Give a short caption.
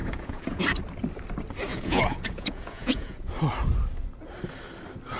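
Water splashing against a plastic sit-on-top fishing kayak, with irregular knocks and clatter of gear on the hull.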